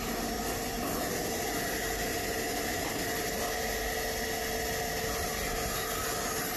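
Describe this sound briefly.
Vacuum cleaner running steadily, its hose nozzle sucking pet hair and dirt off the car's floor carpet under a folded rear seat.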